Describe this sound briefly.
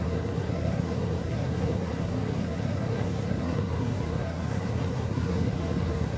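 A KiHa 40 series diesel railcar's engine running steadily under way, heard inside the passenger cabin as a constant low drone.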